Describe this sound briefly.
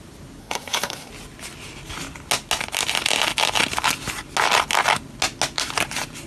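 Fingernails tapping and scratching on hard pink plastic toys (toy shoes and crown-shaped toy purses), in bursts of quick clicks with short pauses between them.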